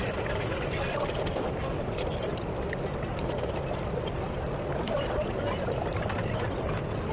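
Ramen shop ambience: a steady low hum with murmured voices in the background, broken by a few sharp clicks of chopsticks and a ceramic spoon against the ramen bowl, the loudest about one and five seconds in.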